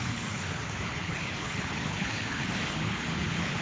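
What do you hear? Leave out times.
Road traffic on a town street, with a bus engine running close by as it pulls past. A steady low rumble.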